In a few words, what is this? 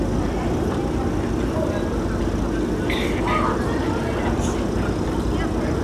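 outdoor ambience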